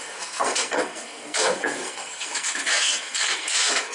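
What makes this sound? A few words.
handling noise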